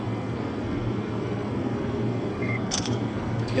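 A smartphone camera's shutter sound, a short sharp click about three seconds in, over a steady low background hum.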